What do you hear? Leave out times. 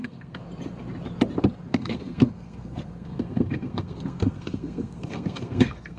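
Handling noise from a plastic multi-outlet plug adapter being worked against a wall outlet in a tight RV refrigerator compartment: a string of irregular clicks, knocks and scrapes as the adapter, too wide for the spot, fails to go in. A steady low hum runs underneath.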